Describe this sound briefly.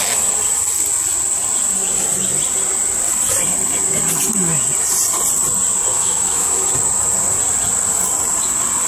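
A steady high-pitched insect trill.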